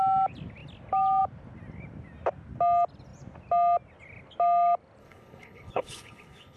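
Railroad radio heard through a scanner's speaker, sounding a train crew's touch-tone code: five short two-tone beeps at uneven spacing, with two sharp clicks between them. The tones are the dial-up command for a radio-controlled siding switch.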